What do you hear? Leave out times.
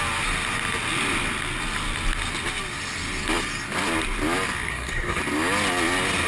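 Dirt bike engine heard from the rider's helmet, revving hard and dropping off again and again as the throttle is worked through the turns and straights of a motocross track, the pitch climbing and falling in repeated sweeps, with wind rushing over the helmet.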